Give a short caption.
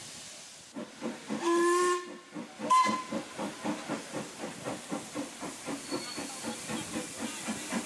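Industrial saddle-tank steam locomotive starting away with its train.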